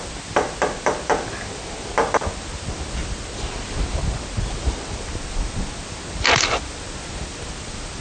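A series of light clicks and taps from a stylus on an interactive display screen during writing, followed about six and a half seconds in by a single louder knock.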